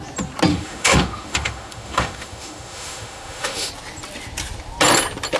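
Metal hand tools knocking and clinking against a car's driveshaft and underbody during repair: a few sharp separate clanks in the first couple of seconds, then a short scraping rattle about five seconds in.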